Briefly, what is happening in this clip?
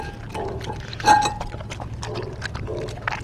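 A pit bull–German shepherd mix dog licking and chewing raw meat from a glass dish: a steady run of wet licks and bites, with teeth and tongue clinking against the glass so that it briefly rings.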